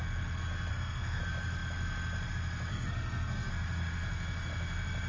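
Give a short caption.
2TE10M diesel locomotive's two-stroke diesel engine running steadily under way, a deep drone with a steady high-pitched whine over it, heard from inside the cab.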